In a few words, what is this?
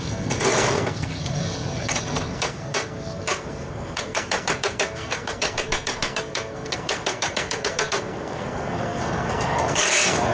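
engine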